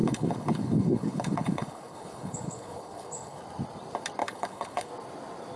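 Blue tit tapping and scrabbling at the wooden entrance hole of a nest box: a dense run of quick taps and knocks for about two seconds, two brief high peeps in the middle, then another short run of taps.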